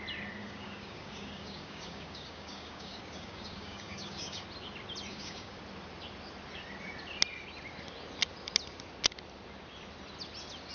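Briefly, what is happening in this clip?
Small birds chirping and singing on and off over steady background noise.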